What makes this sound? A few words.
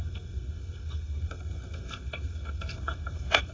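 screwdriver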